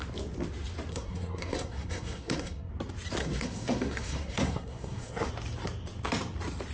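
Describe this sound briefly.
Snap-off utility knife slitting packing tape on a cardboard box: irregular sharp clicks and taps as the blade and hands work the tape and cardboard.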